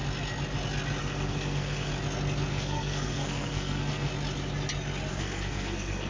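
Diesel engine of a Mertz 3250 floater idling steadily, heard from inside the cab. Two faint, brief high clicks come near the end.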